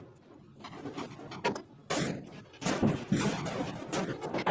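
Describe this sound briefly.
A large steel sheet hanging from an overhead chain hoist being shifted and positioned by hand: irregular metallic knocks, scrapes and rattles.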